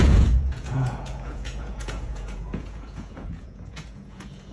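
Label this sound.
bang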